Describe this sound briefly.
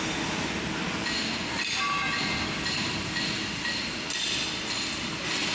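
Steady machine hum of workshop machinery.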